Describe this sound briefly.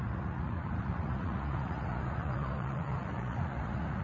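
Steady multi-lane highway traffic: cars, vans and trucks going past with engine rumble and tyre noise.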